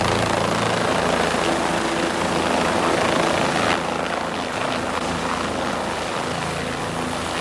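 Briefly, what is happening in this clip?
Helicopter's turbine engine and rotor running steadily, loud, close and continuous.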